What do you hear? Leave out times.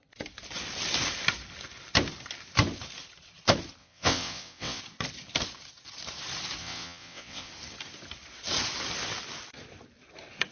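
Irregular knocking, scraping and rustling from hands working with material.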